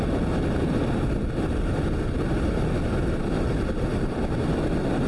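Steady wind rush over the microphone and road noise from a motorcycle cruising at speed, with the engine running underneath.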